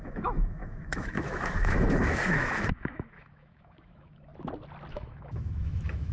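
Lake water splashing and sloshing right against a camera held at the water's surface. The splashing is loudest for a couple of seconds, cuts off suddenly a little past two and a half seconds in, and goes quiet for about a second before lapping water and wind noise build again.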